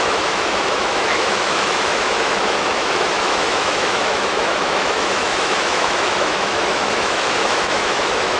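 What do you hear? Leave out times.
Rocky stream rushing over stones, a steady rush of water.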